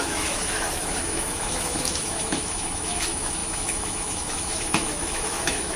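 Water swishing and splashing steadily as rice is stirred and washed by hand in a large aluminium pot, with a few light clicks of the ladle against the metal.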